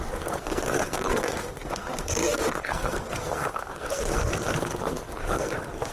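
Bicycle tyres rolling over loose gravel: an irregular crunching crackle with many small clicks and rattles.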